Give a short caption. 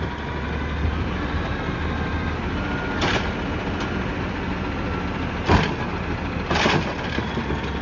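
Peterbilt 320 garbage truck's engine and DaDee Scorpion side-loader hydraulics.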